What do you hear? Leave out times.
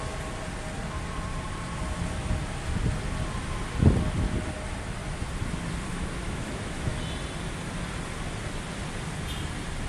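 Steady low rumble of city road traffic.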